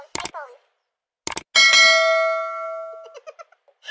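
A bell-like ding rings out and fades over about a second and a half. Before it come a quick downward-sliding sound and a few sharp clicks.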